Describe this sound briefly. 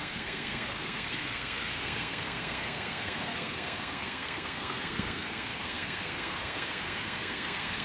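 Steady rush of fast-flowing stream water, an even hiss with no breaks.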